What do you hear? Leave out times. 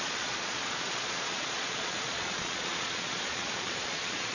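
Water overflowing Derwent Dam, pouring down the stepped stone face of the dam in a steady, unbroken rush of falling white water.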